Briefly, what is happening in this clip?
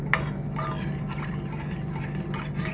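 Metal spoon stirring a thick yogurt-and-flour soup round a stainless steel pot, scraping steadily with a few sharp clinks against the side, over a steady low hum. The soup is being stirred continuously until it boils to keep it from going lumpy.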